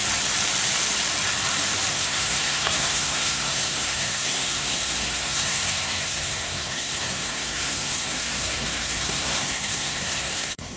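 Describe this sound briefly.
Marinated prawns sizzling in hot mustard oil in a wok: a steady frying hiss.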